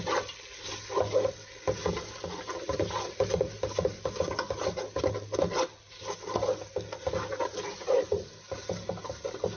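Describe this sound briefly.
A metal spoon stirring and scraping thick semolina halwa around an aluminium pot, with frequent irregular scrapes and clacks against the pot's sides and base, over a steady low hum.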